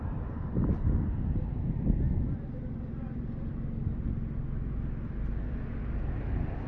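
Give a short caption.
Street traffic noise heard from a roadside pavement.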